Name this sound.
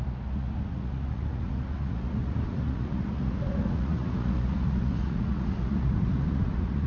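wind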